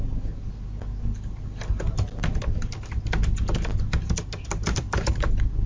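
Computer keyboard typing: a run of irregular keystroke clicks starting about one and a half seconds in as text is entered into a form field.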